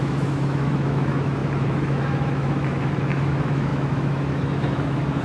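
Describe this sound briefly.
Metro train running, a steady low hum over an even rushing noise that holds level without rising or falling.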